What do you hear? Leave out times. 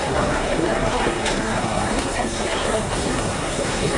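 Chatter of many people talking at once over a steady hiss.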